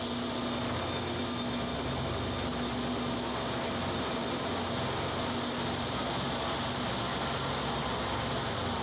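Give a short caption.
Railway locomotive running at close range: a loud, steady whirring rumble with several high whining tones.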